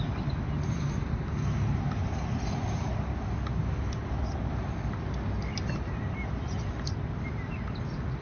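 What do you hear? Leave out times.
Steady low outdoor rumble.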